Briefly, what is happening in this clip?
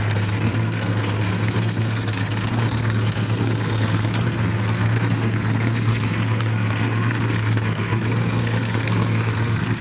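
A motorboat's engine running underway, heard from on board with a heavy rush of wind and water.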